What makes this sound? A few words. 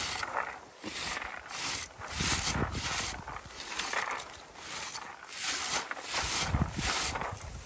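berry rake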